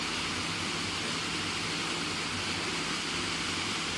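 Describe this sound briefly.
Water rushing steadily from a micro hydro plant's tailrace outflow.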